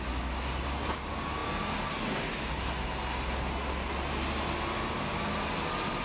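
MAN truck running on a roller test stand, its wheels turning the rollers: a steady low hum and rumble, with a faint whine that rises in pitch twice.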